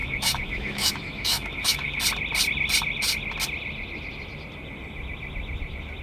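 Ratchet wrench with a 10 mm socket clicking about two to three times a second as the solenoid's retaining bolt is run out, stopping about three and a half seconds in. A steady, high insect chirring carries on underneath.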